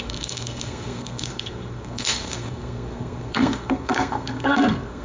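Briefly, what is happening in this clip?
Cooked crab leg shells being cracked and snapped open by hand: a run of sharp cracks and clicks.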